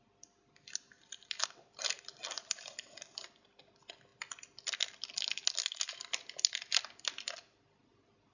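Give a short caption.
Plastic wrapper of a Snickers bar crinkling as it is pulled open by hand.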